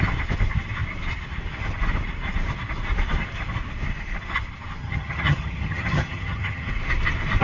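Trek Remedy 8 full-suspension mountain bike ridden fast down a dirt and gravel trail: tyres rolling over loose ground and wind on the camera microphone, with scattered sharp knocks and rattles from the bike over bumps. The sound cuts off suddenly near the end.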